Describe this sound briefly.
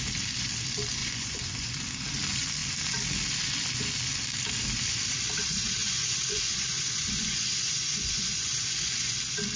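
Onions and garlic sizzling and being stirred with a wooden spoon in a small cast-iron skillet on a single-burner propane canister stove.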